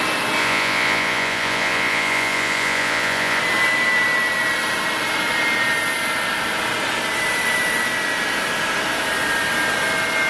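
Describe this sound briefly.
Boeing 767-300ER turbofan engines spooling down at the gate: a steady rushing jet noise with a whine that falls slowly in pitch throughout.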